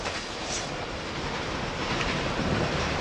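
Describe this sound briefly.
Norfolk Southern freight train's cars rolling past close by: steel wheels clacking over the rail joints in a steady rhythm over a continuous rolling rumble.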